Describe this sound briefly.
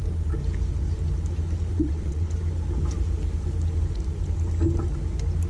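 Wind rumbling steadily on the microphone on an open fishing boat.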